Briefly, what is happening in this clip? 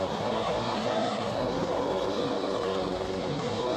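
Steady background road traffic.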